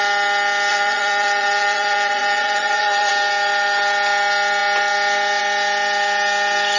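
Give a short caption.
Automatic mini CNC wood lathe running while its cutter turns a wooden blank: a steady, unchanging high-pitched whine over a fainter hiss of cutting.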